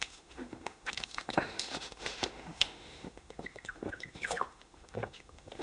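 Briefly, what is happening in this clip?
A man chewing a mouthful of beef tacos, heard close on a clip-on microphone: irregular wet mouth clicks and smacks.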